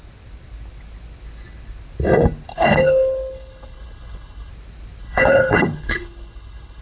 Sound effects > Objects / House appliances
FOODKware Cinematis KitchenAccessories CeramicDesk CeramicTop Put Remove Mid 02 Freebie
Placing and removing a medium ceramic lid on a ceramic surface. This is one of several freebie sounds from my Random Foley | Vol. 4 | Pots & Containers pack.
Sound, Foley, Recording, Zoom, Freebie, Effects, Close, Handling, Mid, Ceramic, PostProduction, Open